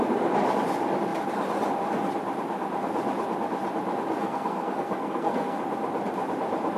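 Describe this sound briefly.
JR Kyushu 305 series electric train standing at the platform, giving off a steady hum and hiss with a constant mid-pitched tone.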